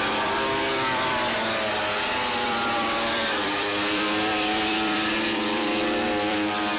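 Racing motorcycle engines running on the circuit, several at once and loud, their pitch rising and falling as they accelerate and ease off.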